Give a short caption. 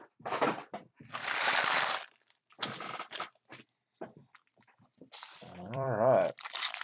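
Trading-card pack wrappers and box wrapping crinkling and tearing as hands unwrap a hobby box and handle its foil packs: irregular crackles and rustles.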